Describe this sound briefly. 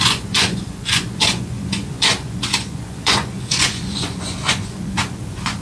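Small orange children's scissors snipping through a sheet of paper.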